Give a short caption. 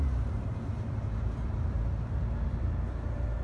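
ADL Trident double-decker bus running under way, heard inside the cabin.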